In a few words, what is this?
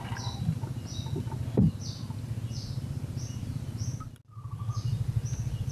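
boat engine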